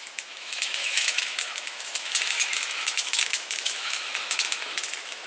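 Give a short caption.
Small wood fire crackling with irregular sharp pops, along with the rustle and snap of dry twigs and leaves as the fire is tended.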